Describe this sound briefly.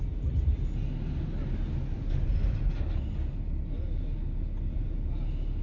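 Steady low rumble of a car's engine and road noise, heard from inside the cabin while the car idles and creeps forward in traffic.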